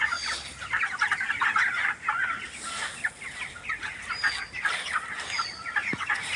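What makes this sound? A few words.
chicken flock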